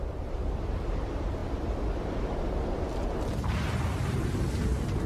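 Low rushing roar of an airliner coming down, a Boeing 707, growing steadily louder, with a harsher hiss joining about three and a half seconds in.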